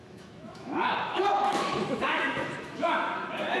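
Spectators shouting encouragement, repeated calls of "nice" that start about a second in, over thuds of a wushu performer's feet landing and stamping on the carpeted competition floor.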